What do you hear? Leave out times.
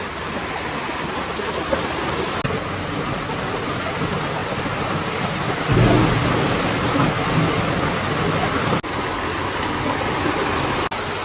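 Steady rain.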